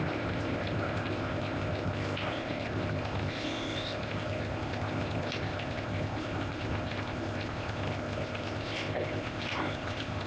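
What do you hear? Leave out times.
A steady, even hum with several faint fixed tones in it, under scattered sharp light clicks and taps from eating crab by hand at the table.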